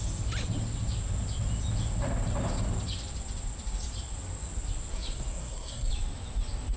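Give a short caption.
Garden ambience.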